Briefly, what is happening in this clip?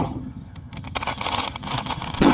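Funke 38 mm comet-bomb single-shot fireworks going off.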